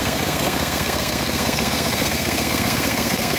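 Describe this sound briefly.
Homemade band sawmill running steadily, its blade cutting lengthwise through a teak log.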